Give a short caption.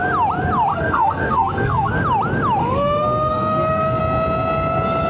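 Emergency siren sounding loud and close during an ambulance escort.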